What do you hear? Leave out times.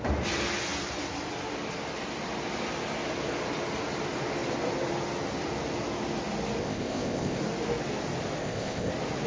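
Commercial rack dishwasher running its wash cycle.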